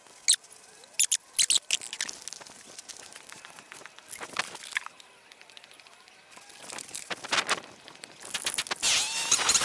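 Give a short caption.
Handling clicks and knocks.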